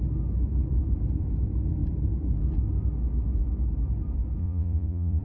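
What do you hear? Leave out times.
Car driving along a road: steady low rumble of engine and tyres.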